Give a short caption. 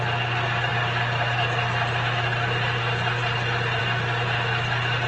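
Small Chinese-made multi-purpose bench lathe running steadily, its motor and drive giving a low hum with a fainter, higher whine.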